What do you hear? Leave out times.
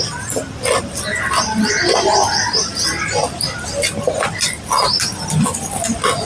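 Raw carrot being chewed with the mouth mostly closed: faint, irregular crunches and mouth clicks.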